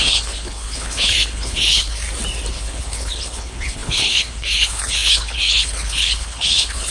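Adult shrike calling repeatedly near its fledgling: short, harsh calls, about two a second.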